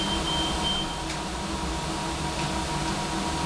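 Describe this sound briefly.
EN57AL-3007 electric multiple unit starting off, heard from inside the passenger car. First a steady hum and rumble while it stands.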